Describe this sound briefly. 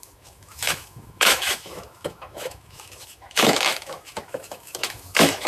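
Hand tools scraping, prying and knocking at an old, rotten wooden window frame: irregular sharp cracks and scrapes.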